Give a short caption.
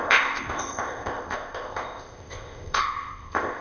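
Table tennis ball clicking back and forth between paddles and table in several rallies separated by short pauses.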